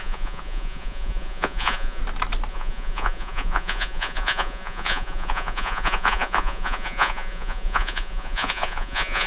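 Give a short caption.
Irregular light clicks and taps of small metal parts (washers, a nut, the indicator stud) against a plastic motorcycle fairing panel as an indicator is fitted by hand.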